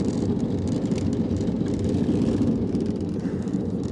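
Jet boat's engine running steadily while the boat is under way, a constant low drone.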